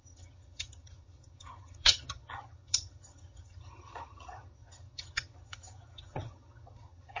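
Fingernails and plastic caps clicking and tapping on small soda-can-shaped lip balm tubes as they are handled. There are scattered light clicks and two sharper knocks, about one and a half seconds in and again about six seconds in.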